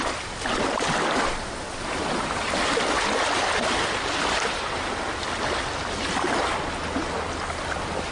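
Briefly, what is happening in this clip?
Sea waves breaking on a beach.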